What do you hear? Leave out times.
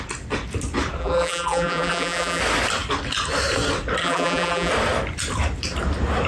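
Eating sounds: short smacks and clicks of chewing and utensils.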